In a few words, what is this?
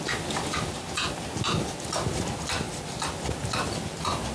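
clicks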